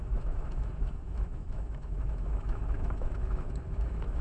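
Car driving, a steady low rumble of engine and road noise heard from inside the cabin.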